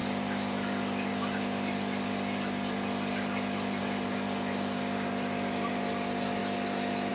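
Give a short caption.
Steady electric hum of aquarium equipment running, with a faint fizzing hiss of bubbles from the air curtain.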